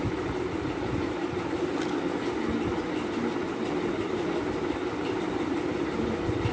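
A steady low hum with a rumble beneath it, even throughout.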